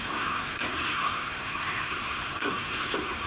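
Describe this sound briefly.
Banana bondas deep-frying in hot oil with a steady sizzle.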